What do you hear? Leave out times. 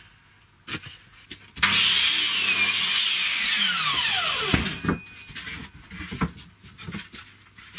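Table saw cutting pine boards.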